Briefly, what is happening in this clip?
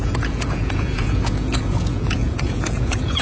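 Golden snub-nosed monkey eating fruit close to the microphone: scattered sharp chewing clicks over a steady low rumble.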